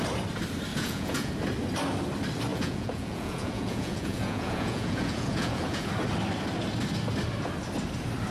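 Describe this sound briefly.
Freight train cars, flatcars and empty centerbeam lumber cars, rolling past close by, with steady wheel rumble and the rhythmic clickety-clack of wheels over rail joints.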